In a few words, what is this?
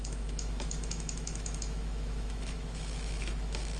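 computer clicks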